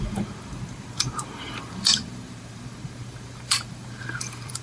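Eating sounds close to the microphone: a few sharp, wet mouth clicks while chewing fried chicken wings, the loudest about two seconds in and just before four seconds, over a faint steady low hum.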